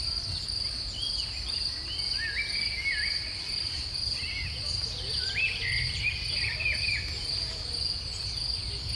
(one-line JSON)
{"title": "Maribor, Vinarje - after the rain", "date": "2012-05-30 18:50:00", "description": "small valley, after the rain, crickets, birds, distant thunder, voices of nearby houses, a car.\n(SD702, AT BP4025)", "latitude": "46.58", "longitude": "15.63", "altitude": "292", "timezone": "Europe/Ljubljana"}